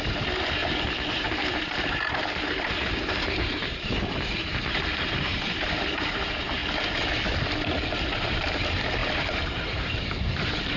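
Mountain bike descending a dry dirt trail at speed: tyres rolling and crunching over dirt and roots, with many small rattles and clicks from the bike and a steady low rumble.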